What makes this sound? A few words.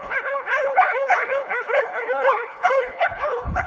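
dogs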